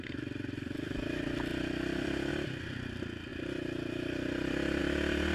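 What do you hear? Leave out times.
ATV engine running as it is ridden over a rough dirt trail, with the chassis clattering and a few sharp knocks over bumps.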